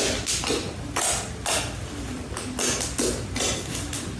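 Fluffy slime pressed and kneaded by hand, giving irregular sharp pops and clicks, about two a second, as trapped air bursts out of it.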